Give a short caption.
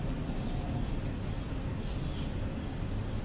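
Salt shaker shaken over a bowl of beaten egg.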